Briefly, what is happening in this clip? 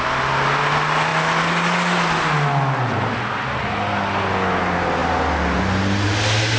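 A series of hot hatchbacks accelerating hard past one after another.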